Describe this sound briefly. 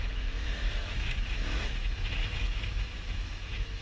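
KTM 1290 Super Adventure S V-twin engine pulling away and accelerating through the gears, its pitch rising again and again.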